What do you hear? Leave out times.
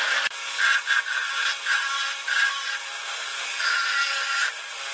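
An angle grinder runs at medium speed, driving a flexible shaft whose rotary burr grinds into the wood of a box wall. There is a steady motor whine, and a rasping cut swells and fades each time the burr bites into the wood.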